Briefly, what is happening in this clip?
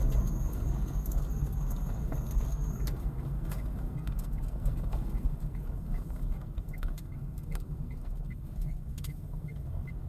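Steady engine and tyre rumble of a moving car, heard from inside the cabin, with faint clicks and rattles.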